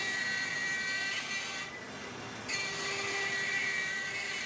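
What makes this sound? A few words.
CNC router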